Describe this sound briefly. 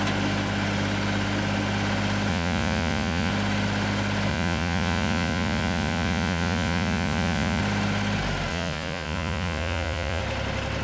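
Three-cylinder diesel engine of a 2005 Lenar LE354 tractor running steadily.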